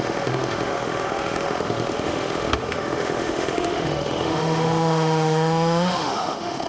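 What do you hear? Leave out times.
Chainsaw running and cutting through tree limbs, held at high revs.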